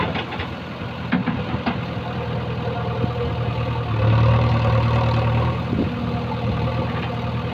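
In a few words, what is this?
backhoe loader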